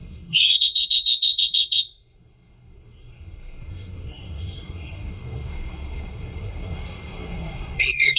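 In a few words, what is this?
thrush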